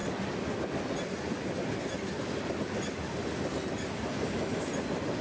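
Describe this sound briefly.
Freight train cars (covered hoppers and boxcars) rolling past close by, their steel wheels rumbling and clacking steadily on the rails.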